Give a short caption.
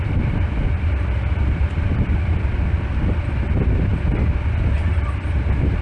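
Steady low rumbling background noise with a faint hiss above it, even throughout.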